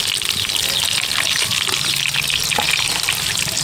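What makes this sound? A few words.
frying fish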